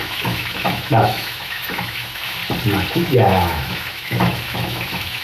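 Meat sizzling in a frying pan on a gas stove, with a wooden spoon stirring and scraping in a pot in repeated strokes.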